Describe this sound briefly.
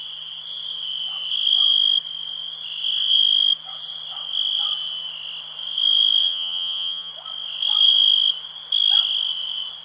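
Night chorus of crickets chirping in steady repeating high pulses, with scattered frog calls lower down.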